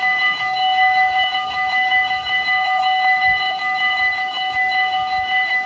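Dutch railway level-crossing warning bell ringing in a fast, even rhythm of repeated metallic strikes: the signal that the crossing is closing for an approaching train.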